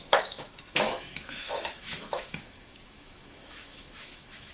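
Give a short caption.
Eating by hand from china plates of rice and stew: scattered clicks and scrapes of fingers and food against the plates, with mouth sounds of eating.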